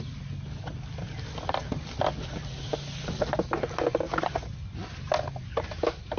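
Hard plastic cooler being lifted out of a car's cargo area: a string of knocks, clunks and scrapes, with the loudest bang about five and a half seconds in.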